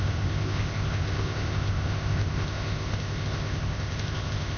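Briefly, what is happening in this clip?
Diesel-electric locomotive EGM621 running steadily, heard from inside the cab.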